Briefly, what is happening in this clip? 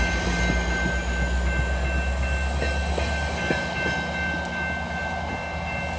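GO Transit bilevel passenger coaches rolling past close by as the train slows to a stop.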